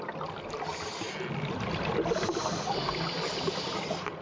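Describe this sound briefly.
Underwater ambience: a steady wash of water noise with fine crackling clicks.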